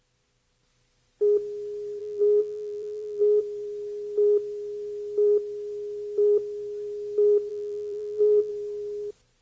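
Videotape leader countdown tone: a steady single-pitched tone with a louder beep once a second, eight beeps in all, counting down on the slate. It starts about a second in and cuts off suddenly shortly before the end, leaving the last count silent.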